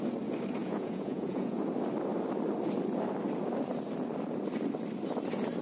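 Steady rush of wind buffeting a phone's microphone while riding in a moving open jeep, with the vehicle's running noise underneath.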